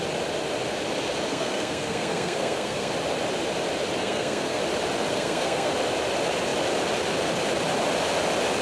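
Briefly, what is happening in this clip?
Wind rushing over the microphone of a camera on a Triumph Street Triple's inline three-cylinder engine being ridden at road speed, heard as a steady roar.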